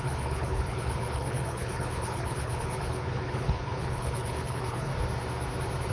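Deli Nuevo watercolour pencil scratching on paper in quick back-and-forth shading strokes, with a short break about two and a half seconds in, over a low steady hum.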